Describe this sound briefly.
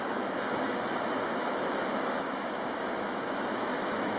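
Steady rushing of water from a fast boat's wake and bow spray, an even hiss with no engine note standing out.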